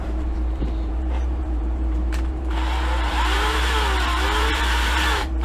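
A small electric drill runs for about two and a half seconds from halfway in, its pitch swinging up and down as it bores into a die-cast toy car's base posts so they can be tapped for screws. Two sharp clacks come near the end.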